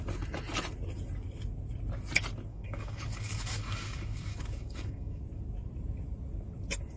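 Crackers being broken by hand over a plastic takeout tray, with crinkling of their cellophane packet: scattered crackles and a few sharp snaps, the loudest about two seconds in and again about six and a half seconds in. A low steady hum runs underneath.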